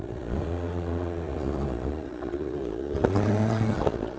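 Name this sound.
scooter engine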